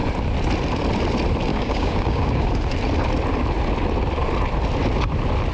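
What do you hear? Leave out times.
Wind rushing over the microphone on a mountain bike at descending speed, mixed with rattling of the bike over rough trail.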